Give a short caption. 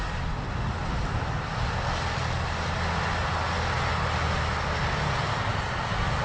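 Fendt tractor's engine running steadily under load as it pulls a BOS Combo-Dozer leveling scraper through loose soil, growing louder as the rig draws close.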